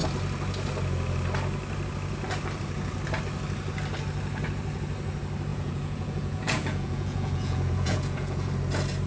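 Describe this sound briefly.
Diesel engine of a JCB 3DX backhoe loader running steadily as the backhoe digs and loads soil, with a few sharp knocks from the working arm and bucket.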